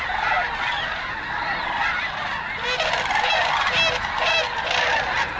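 A large mixed flock of snow geese and sandhill cranes calling: a dense chorus of overlapping honks. From about two and a half seconds in, single louder honks stand out about twice a second.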